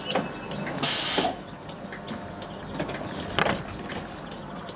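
InterCity 225 Mark 4 coach's power-operated door closing: rapid door-warning beeps stop under a second in, a short loud hiss follows, and the door shuts with a knock about three and a half seconds in. A steady hum from the train runs underneath.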